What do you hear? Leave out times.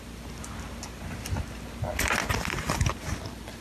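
Light clicks and rattles as a small clear plastic tackle box holding hooks and lead sinkers is handled.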